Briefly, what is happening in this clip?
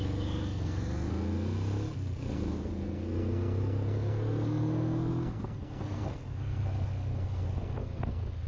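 Motorcycle engine accelerating through the gears.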